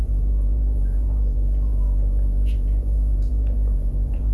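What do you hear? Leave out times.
Steady low hum made of several even tones, unchanging throughout, with a few faint ticks.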